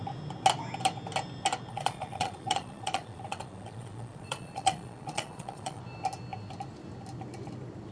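Sharp plastic clicks and ticks, several a second, as the plastic housing of a solar LED spotlight is twisted and pulled apart by hand. The clicks come thickly for about four seconds, then thin out.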